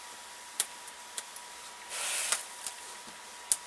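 Hands working double-sided sewing tape onto fabric on a table: several sharp clicks and a short rustle of tape and backing paper about two seconds in.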